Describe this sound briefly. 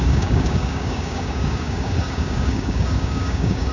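Diesel engine of a Komatsu PC200 hydraulic excavator running at work.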